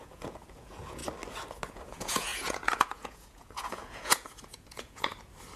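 Cardboard advent calendar drawer being worked loose and slid out by hand: irregular scraping and rustling of card on card with sharp taps and clicks.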